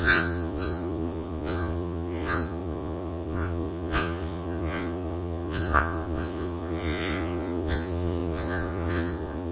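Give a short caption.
A fork clinking and tapping against a ceramic bowl as cooked salmon is flaked apart.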